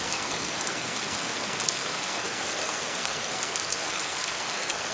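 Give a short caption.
Rain falling steadily: an even hiss with many small ticks of single drops.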